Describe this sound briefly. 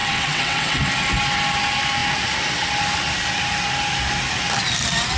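Hot Wheels remote-control toy car's small electric motor and gears whining steadily as it drives on a hardwood floor.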